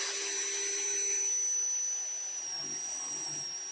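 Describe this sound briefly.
Cordless drill in plain drilling mode (hammer off) with a masonry bit, boring into a glazed ceramic wall tile. Several short trigger pulls, each winding down with a falling whine.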